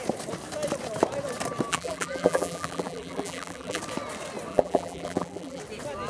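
Youth soccer players calling and shouting to each other across the pitch during play, with a few sharp thuds scattered through.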